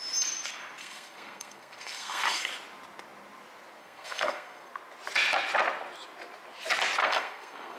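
Pages of a textbook being turned by hand: about five short paper rustles and flips, one every second or two.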